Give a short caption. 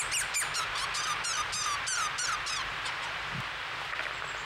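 American crows calling.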